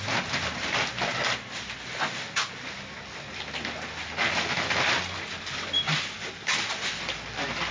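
Homemade white shopping sack rustling and crinkling in irregular bursts as groceries are stuffed into it by hand.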